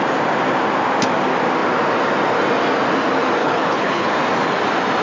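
Steady cabin noise of a small private jet in flight, with a single click a little over half a second in.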